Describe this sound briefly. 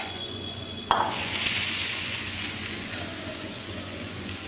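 Hot tempering oil with mustard seeds, dal, dried red chillies and curry leaves scraped from a small steel kadai onto wet ground ivy gourd chutney, sizzling in three waves that flare up and fade. A metal spoon clinks and scrapes against the pan and bowl several times.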